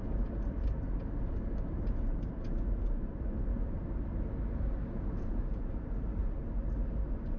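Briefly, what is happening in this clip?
Car driving along a city street: a steady low rumble of road and engine noise, with a few faint ticks now and then.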